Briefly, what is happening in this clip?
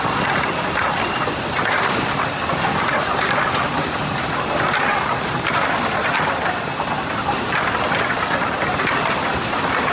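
Sawmill resaw line running.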